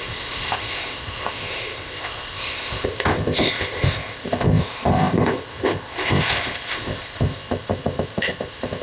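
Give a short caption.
Toy Miele washing machine running its cleaning cycle: soapy water sloshing and splashing in the turning drum, with scattered light knocks and clicks, a few of them louder.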